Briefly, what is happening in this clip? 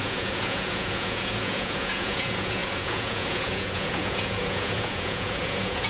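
Steady rushing machine noise with a low hum from electric automatic stir-fry cooking robots running in a commercial kitchen, with a few light clinks of a metal ladle scooping food from a drum.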